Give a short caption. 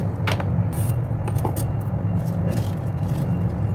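Paper being handled on a table: faint rustles and light taps of card as a paper heart is fitted onto a folded card.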